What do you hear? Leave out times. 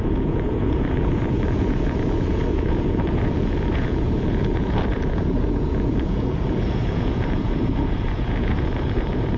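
Loud, steady wind buffeting the microphone, a continuous low rumble with a few faint clicks and knocks in it.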